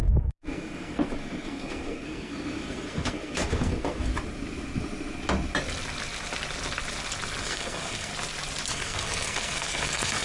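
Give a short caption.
A pan of meat, potatoes and onion simmering on a gas hob.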